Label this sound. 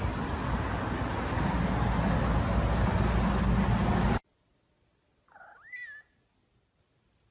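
cat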